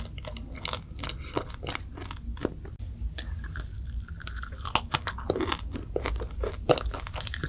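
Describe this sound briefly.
A child biting into and chewing a candied macaron (macaron tanghulu) whose hardened sugar glaze cracks: many quick, crisp crunches in irregular succession, with chewing.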